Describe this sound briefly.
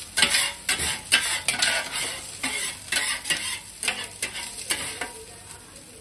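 Two metal spatulas scraping and clacking on a flat iron griddle as egg fried rice is stirred and tossed, over a steady sizzle.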